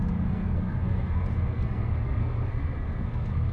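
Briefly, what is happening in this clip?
Cabin noise of a BMW 530d at speed: its three-litre straight-six turbodiesel running steadily, with heavy road and wind noise, and people's voices and laughter on and off over it.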